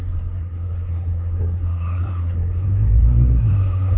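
Dodge Challenger SRT's V8 engine rumbling low and steady, heard from inside the cabin while the car rolls slowly, swelling louder about three seconds in.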